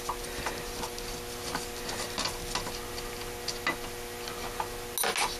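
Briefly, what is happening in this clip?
A screwdriver and small metal parts clicking and scraping against a Holley 1904 carburetor body while the economizer is unscrewed.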